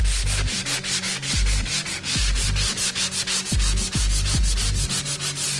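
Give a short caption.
Hand sanding dried 20-minute joint compound on a drywall patch with a coarse 80-grit sanding sponge.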